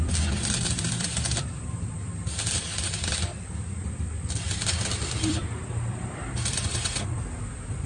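Arc welding with a stick electrode on a cracked steel truck chassis rail: the arc crackles in five short bursts of about a second each. A steady low hum runs beneath.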